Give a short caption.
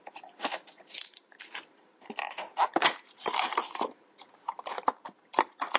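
Stiff clear plastic packaging being handled and opened: irregular crackles, clicks and crinkles, with the card insert scraping as it is slid out of the box.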